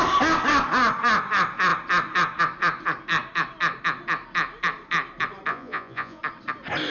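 A long, mocking burst of laughter: a rapid run of 'ha' pulses, about four to five a second, lasting some seven seconds.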